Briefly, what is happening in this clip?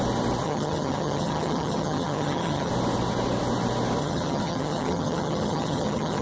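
Steady background hiss with a low, even hum and no distinct sounds: room tone.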